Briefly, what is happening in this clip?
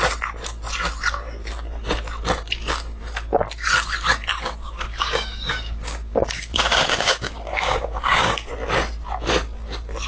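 Close-miked crunching of a block of coloured ice being bitten and chewed: a dense run of sharp cracks and snaps, with several louder bites standing out.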